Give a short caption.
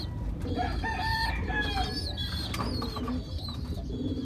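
Birds calling over one another: several high, drawn-out calls and chirps, with low pigeon cooing underneath.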